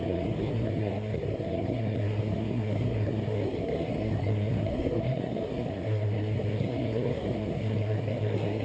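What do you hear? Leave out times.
Single-engine light aircraft in flight: the piston engine and propeller run at a steady cruise setting, with airflow noise and no change in pitch.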